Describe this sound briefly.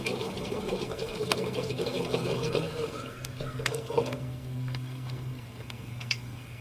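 Water boiling in an open metal kettle over a fire.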